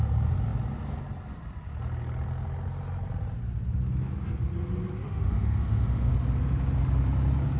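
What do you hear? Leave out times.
Heavy diesel engine of a construction machine working, its revs rising and falling in several long swells.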